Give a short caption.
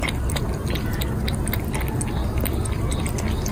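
A tabby-and-white cat lapping water from a plastic tub: a steady run of small wet clicks of the tongue, over a low background rumble.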